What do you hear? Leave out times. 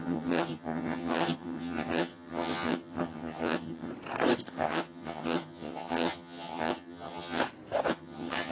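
Close-miked biting and chewing of freezer frost.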